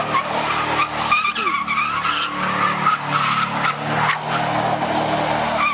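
Corvette spinning donuts: its rear tyres squeal continuously in a wavering pitch over the steady running of its V8 engine.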